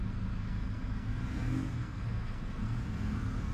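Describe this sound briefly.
Vehicle engine heard from inside the cab: a steady low drone.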